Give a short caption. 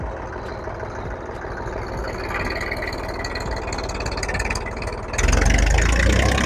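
Massey Ferguson 1035 DI tractor's three-cylinder diesel engine running steadily while pulling a 13-tine cultivator through soil.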